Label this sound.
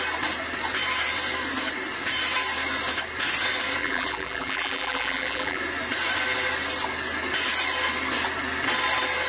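bandsaw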